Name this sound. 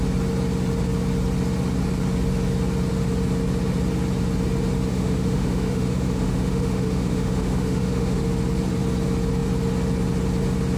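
truck engine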